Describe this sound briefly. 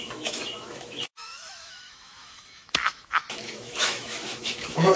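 Low, indistinct talk in a small room.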